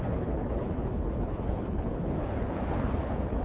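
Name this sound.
wind noise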